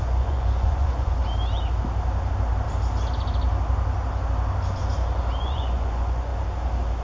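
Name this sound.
bird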